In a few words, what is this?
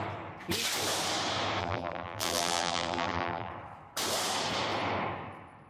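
pistol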